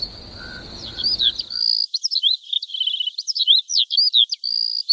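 Crickets trilling, giving way about one and a half seconds in to songbirds chirping and trilling in quick, varied calls.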